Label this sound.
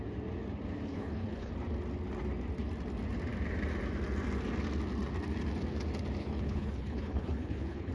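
race car engines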